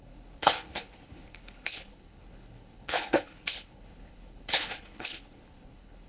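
ZP5 toy soft-bullet revolver firing four sharp snaps, one every second and a half or so, each followed by lighter clicks as the clear plastic cups are hit and tumble.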